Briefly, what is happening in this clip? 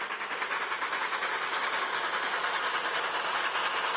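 Steam locomotive and its train approaching, the sound of the engine and train growing steadily louder throughout.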